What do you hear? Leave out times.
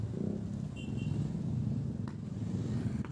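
A long procession of motorcycles, many of them Royal Enfields, riding past one after another, their engines swelling and fading as each bike goes by.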